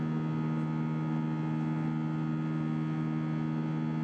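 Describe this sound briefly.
Steady cabin drone of an Airbus A319's CFM56 turbofan engines during the climb after takeoff, heard from a window seat beside the engine. It is a loud, even hum of several held tones over a broad rush of air, unchanging throughout.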